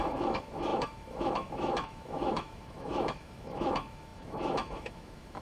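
Starter motor slowly cranking a cold Perkins 4.236 four-cylinder diesel, about eight labouring turns a little over half a second apart, with a faint steady whine, stopping about four and a half seconds in without the engine catching: the battery is too weak for the cold start.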